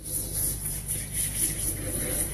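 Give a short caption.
Fingers rubbing soapy bloom water from a shaving-soap puck into a stubbled face as a pre-shave: a faint, quick, scratchy rubbing of hand over whiskers, stroke after stroke.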